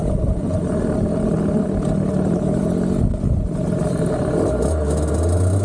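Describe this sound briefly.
Kawasaki KX65 two-stroke single-cylinder engine heard onboard, its revs dropping as the bike slows.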